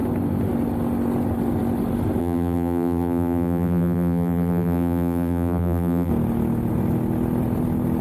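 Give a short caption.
Racing kart engine heard from a microphone on the kart, running hard through a lap.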